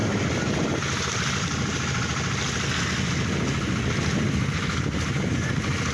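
Fishing boat's engine running with a steady, unbroken drone.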